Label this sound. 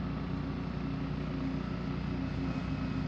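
excavator engine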